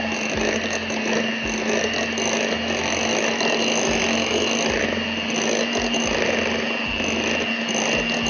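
Electric hand mixer running at a steady speed with an even whine, its beaters churning a thick cream cheese mixture in a glass bowl.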